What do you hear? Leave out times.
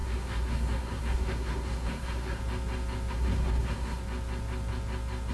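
Steady low hum with a few faint held tones and a light hiss: electrical and room noise picked up by the camera's microphone.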